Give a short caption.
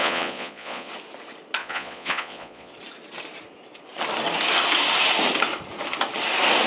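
Stiff, crinkly pack fabric rustling and crackling as a helmet is stuffed into a canyoneering backpack and the pack is handled, with small clicks of hard gear.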